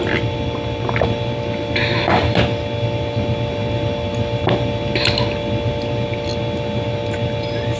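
A few sharp clicks of a plastic fork against a ceramic plate while eating, the loudest two close together about two and a half seconds in and another about two seconds later, over a steady electrical hum.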